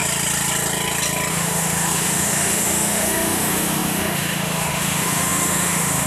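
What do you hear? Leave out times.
Riding lawn mower engine running steadily under load while bogging through mud.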